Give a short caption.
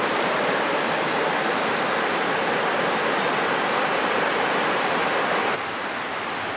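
Steady rush of the North Fork Quinault River below.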